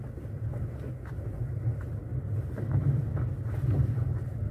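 Car driving slowly on a rough, wet road, heard from inside the cabin: a steady low rumble of engine and tyres.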